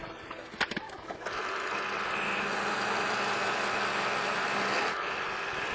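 A couple of quick clicks about half a second in, then a milling machine's end mill cuts the end of a metal workpiece held in the vise for about five seconds: a steady machine hum with a faint high whine that stops abruptly at the end.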